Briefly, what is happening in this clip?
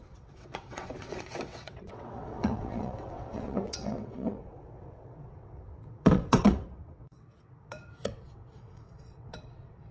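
Kitchen handling noises: a glass coffee jar and a metal scoop knocking and clinking.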